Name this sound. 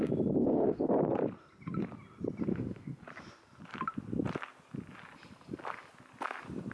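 footsteps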